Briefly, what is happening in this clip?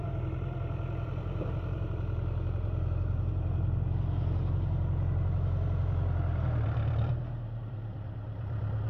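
Tractor's diesel engine running while it manoeuvres and lifts its rear-mounted loader bucket full of sand.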